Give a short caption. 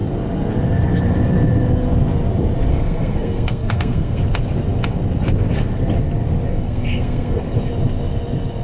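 Inside a MAN NL313F CNG city bus on the move: the gas engine and automatic gearbox drone, the note shifting with speed.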